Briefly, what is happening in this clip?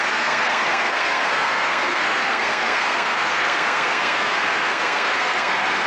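Large concert-hall audience applauding: dense, steady clapping without a break.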